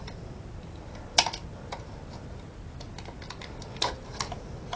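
Light, irregular clicks and taps of a plastic extractor fan housing and its cable being handled, with the sharpest click about one and a half seconds in.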